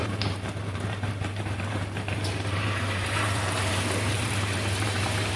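Besan-battered potato slices (aloo pakora) sizzling steadily in hot oil in a frying pan. The sizzle grows a little louder and hissier a few seconds in, as a second battered slice goes into the oil.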